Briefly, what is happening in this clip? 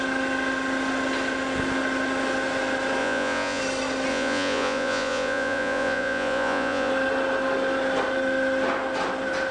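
Fish-processing machinery running on a fishing vessel's factory deck: a steady pitched hum over a constant rushing noise, with an occasional knock or clatter.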